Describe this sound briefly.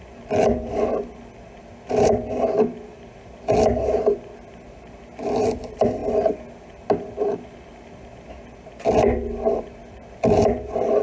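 Chef's knife cutting through an onion on an end-grain wooden cutting board.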